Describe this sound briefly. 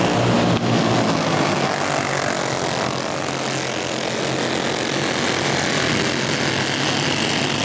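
Several racing go-kart engines buzzing at high revs, swelling and fading in pitch as the karts come round.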